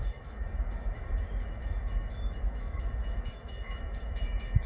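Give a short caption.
Grade-crossing warning bells ring rapidly and steadily under the low rumble of an approaching diesel freight locomotive.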